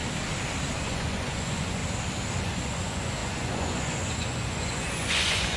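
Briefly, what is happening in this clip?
Outdoor ambience.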